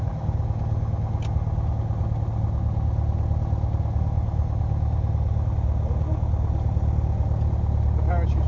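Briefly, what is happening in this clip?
Piper Warrior's four-cylinder Lycoming engine and propeller running steadily, a deep drone heard from inside the cabin.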